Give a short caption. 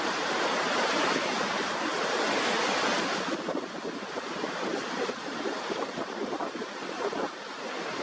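Rushing water: a steady hiss-like noise without deep rumble.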